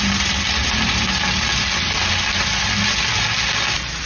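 Chicken and vegetables frying in olive oil in a large frying pan: a steady sizzle with faint clinks and scrapes of a utensil pushing vegetables in from a bowl. The sizzle drops away suddenly near the end.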